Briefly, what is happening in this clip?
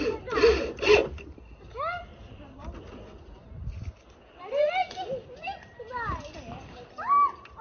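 Young children playing and calling out, their high voices coming and going throughout.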